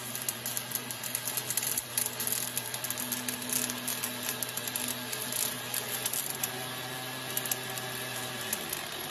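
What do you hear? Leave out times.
Crackle and buzz of a pulsed gas-shielded welding arc running steadily as the automated machine welds the seam of a rotating hydraulic cylinder piston.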